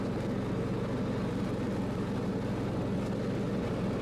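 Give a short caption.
16 hp Kohler engine of a Simplicity riding mower running steadily at working speed on its newly replaced carburetor, pulling the mower over grass and weeds without bogging down.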